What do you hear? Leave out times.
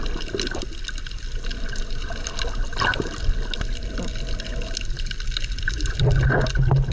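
Underwater sound from a GoPro just below the surface in shallow rocky surf: muffled sloshing and gurgling of water surging over the rocks, with low rumbling surges that swell louder several times.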